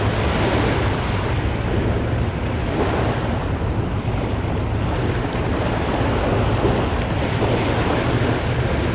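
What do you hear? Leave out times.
Ocean surf washing onto a sandy beach as the tide comes in.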